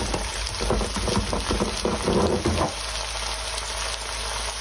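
Sliced luffa sizzling in a hot frying pan. For the first three seconds there are rattles and knocks as seasoning is handled and added, then a steadier sizzle.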